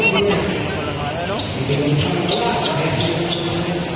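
Basketball bouncing on the court during play, with spectators' voices and calls around it.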